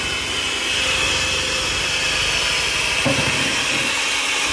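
Electric hand mixer running steadily with a high whine, its beaters churning thick cake batter in a bowl. A single short knock comes a little under three and a half seconds in.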